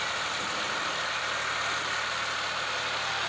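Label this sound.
tractor engine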